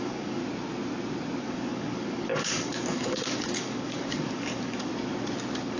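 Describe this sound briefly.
Metal lamellar plates laced with paracord clinking against each other as they are handled.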